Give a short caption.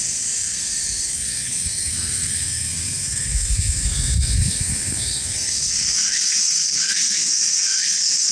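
Summer insect chorus.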